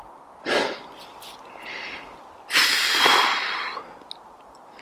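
A person breathing close to the microphone: a short sharp breath just under a second in, then a longer exhale through pursed lips lasting about a second.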